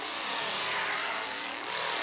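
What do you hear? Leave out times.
A chainsaw engine revving over and over.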